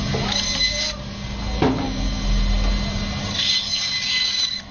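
Band saw running with a steady motor hum while its blade cuts through fish head and bone in two passes, one about half a second in and a longer one near the end.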